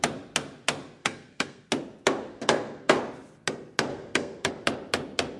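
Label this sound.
hammer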